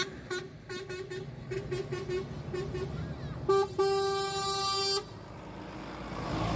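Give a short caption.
Trucks in a convoy driving past close by and sounding their air horns: a short blast.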